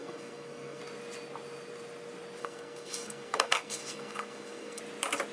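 Clear acrylic panel being handled by hand: a few sharp knocks and short scraping rubs in the second half, over a steady faint hum.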